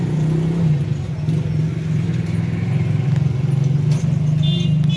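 Steady low rumble of a running engine, with a short high-pitched beeping near the end.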